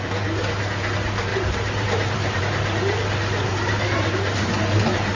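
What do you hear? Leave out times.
A spatula stirring cubed potatoes and minced meat in a metal pot, scraping through the food with a few sharp knocks against the pot, over a faint sizzle and a steady low hum.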